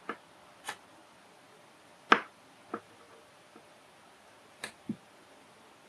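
Metal tweezers making six short, sharp clicks, the loudest about two seconds in, while picking tiny surface-mount LEDs up off the desk.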